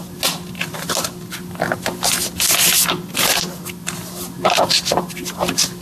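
A sheet of paper being folded and creased by hand into a paper airplane: scattered rustles and crinkles, busiest a little before the middle, over a faint steady hum.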